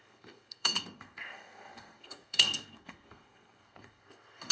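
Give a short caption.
Steel adjustable spanner clinking and scraping on the brass nut and body of a thermostatic shower valve as the cartridge nut is tightened.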